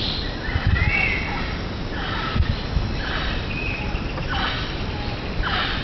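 Wild birds calling in rainforest: a string of short, harsh calls about once a second, one with a rising-then-falling note, over a steady forest background hiss.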